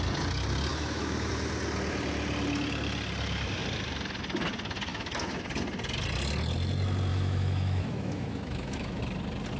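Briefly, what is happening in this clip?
Diesel engine of an ACE 14XW pick-and-carry hydra crane running with a clattering beat as the crane drives with a diesel generator set hanging from its boom.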